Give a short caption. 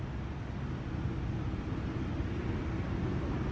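Steady low engine rumble with a constant hum running through it, slowly getting louder.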